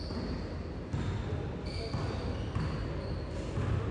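Basketball being dribbled and bounced on a hardwood court during play, with sneakers squeaking briefly on the floor near the start and again about two seconds in.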